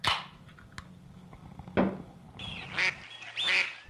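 Wild waterfowl calling: a short call just after the start, another about two seconds in, and two more close together near the end.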